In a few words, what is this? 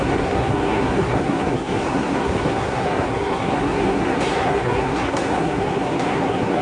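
mortising machine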